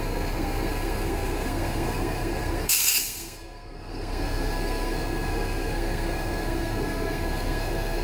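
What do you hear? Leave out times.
EMD GP50 diesel-electric locomotive idling.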